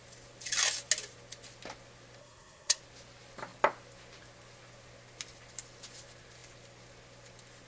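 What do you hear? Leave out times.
Green masking tape being pulled off its roll and torn.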